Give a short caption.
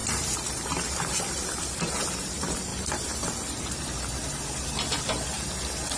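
Pork ribs simmering in a dark soy-based sauce in a wok: steady bubbling with many small scattered pops and clicks, and a wooden spatula stirring through the pan at times.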